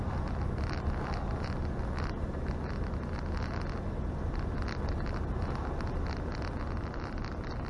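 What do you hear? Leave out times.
A motorhome's engine and road noise, heard from inside the cab while it drives at a steady cruising speed: a continuous low drone with tyre and wind hiss.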